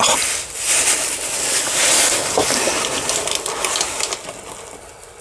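Hands working a small rubber seal over a brake master cylinder plunger: light rustling and small clicks of handling, with one sharp click just after the start. The sounds fade to quiet near the end.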